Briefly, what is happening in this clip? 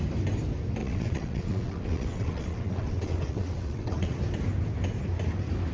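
Freight cars of a lumber train rolling past at steady speed, their wheels clicking over the rail joints.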